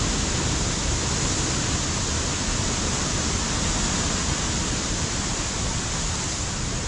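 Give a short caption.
Waterfall rushing: a steady wash of falling water.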